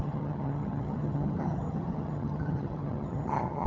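Two short animal calls, one about one and a half seconds in and another near the end, over a low steady rumble.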